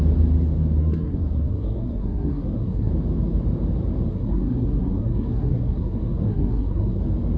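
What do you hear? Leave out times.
Steady low rumble of a car's engine and road noise heard from inside the cabin, moving slowly in stop-and-go traffic.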